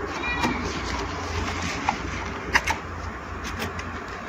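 Cardboard box being handled and its flaps pulled open: faint rustling and scraping of cardboard, with a few sharp taps about two and three seconds in.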